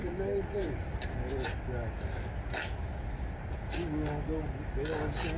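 Indistinct talking from a few people over a steady low outdoor rumble, with a handful of short sharp clicks.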